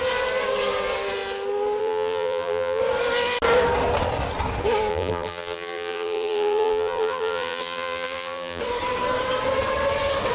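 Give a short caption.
Formula race car engines running at speed around the circuit. Each climbs in pitch and drops back at every gear change, over and over.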